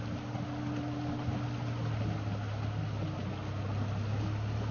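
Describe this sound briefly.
A 2023 Chevrolet Colorado ZR2's 2.7-litre turbo four-cylinder engine running steadily as the truck fords a creek, over a constant rush of water.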